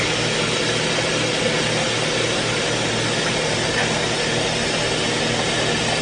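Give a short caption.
Hot water running steadily from a kitchen faucet into a plastic pitcher as it fills.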